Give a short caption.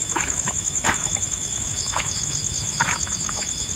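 Night insects, crickets among them, trilling steadily: a fast-pulsing high trill with a lower chirping trill over it that comes and goes. Scattered light clicks and taps throughout.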